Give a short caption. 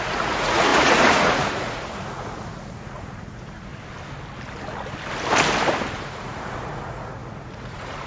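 Small ocean waves breaking on a beach.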